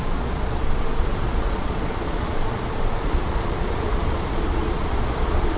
"Round midnight first day of students college closing in the time of COVID19" Soundscape
Chapter CXXII of Ascolto il tuo cuore, città. I listen to your heart, city
Sunday, August 2nd 2020, four months and twenty-two days after the first soundwalk (March 10th) during the night of closure by the law of all the public places due to the epidemic of COVID19.
Start at 00:55 a.m. end at 01:29 a.m. duration of recording 33’47”
The students college (Collegio Universitario Renato Einaudi) closed the day before for summer vacation.
About 30 minutes of this recording are recorded on video too (file name )
Go to previous similar situation, Chapter CXXI, last day of college opening
Piemonte, Italia, 2 August 2020, ~01:00